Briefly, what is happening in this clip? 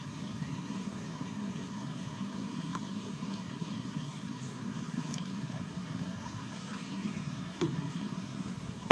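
Boat motor idling steadily in a low hum.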